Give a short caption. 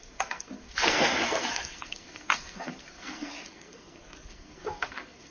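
Pool water splashing and sloshing as the leftover diluted chlorine at the bottom of a container is rinsed out into the pool.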